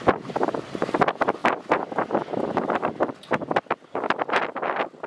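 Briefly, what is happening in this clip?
Wind buffeting the phone's microphone in uneven gusts, a loud rumbling rush that rises and falls irregularly.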